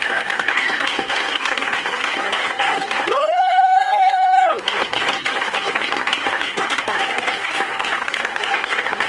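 Audience applauding steadily, a standing ovation of many hands clapping. About three seconds in, one voice gives a long, held cheer over the clapping, the loudest thing heard.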